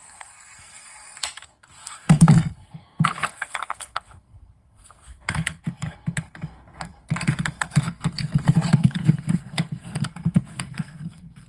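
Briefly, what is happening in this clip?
Plastic clicks, snaps and rattles of an AIWA GS202 portable cassette player being handled: its cassette door opened and a cassette slid in. The sharp clicks come irregularly throughout.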